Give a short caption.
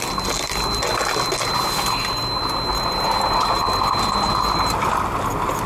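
Irregular knocks and rustling from someone moving inside a wrecked semi-truck cab, with clothing brushing close to the camera, over a steady hiss.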